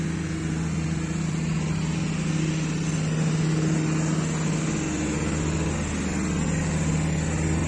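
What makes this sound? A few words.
road traffic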